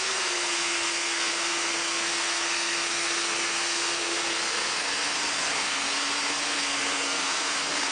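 70 mm 12-blade electric ducted fan running steadily at part throttle, under 30%, with a loud rushing whine. Its pitch steps down slightly about half a second in and again about five seconds in.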